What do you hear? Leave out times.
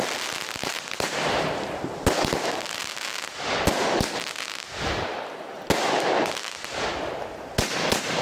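A firework cake firing.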